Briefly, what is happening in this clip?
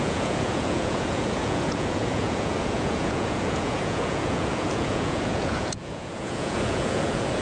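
Rushing mountain river.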